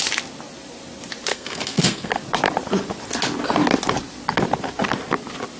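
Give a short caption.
Thin plastic snack wrapper crinkling and crackling on and off as a wrapped curd stick is handled and unwrapped by hand.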